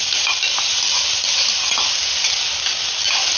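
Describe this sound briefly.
Chilli masala sizzling in hot oil in an earthen clay pot, with a spoon stirring it and scraping and tapping against the pot's sides in frequent short strokes.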